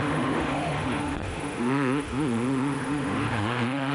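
Two-stroke 250 cc motocross bike engines buzzing, their pitch rising and falling as the throttle is worked. A single sharp click cuts in about one and a half seconds in.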